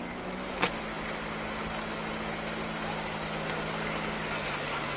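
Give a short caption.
Outboard motor on a small inflatable boat running at speed, over a steady rush of water and spray.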